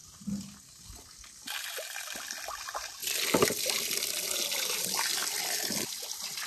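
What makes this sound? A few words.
pouring water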